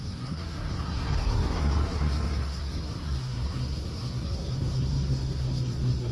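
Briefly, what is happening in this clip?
Street traffic.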